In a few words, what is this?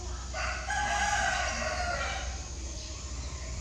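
rooster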